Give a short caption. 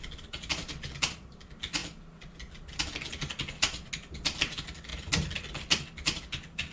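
Typing on a computer keyboard.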